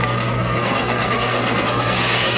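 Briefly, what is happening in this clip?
Drill press running with a 2-inch hole saw, fed down into thin wood and raised again several times, so the rasping cutting noise swells and fades over the steady motor hum.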